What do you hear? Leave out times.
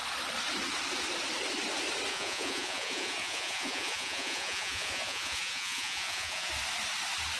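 Water running steadily in a small stream, splashing down a short cascade between mossy rocks with a constant rushing sound.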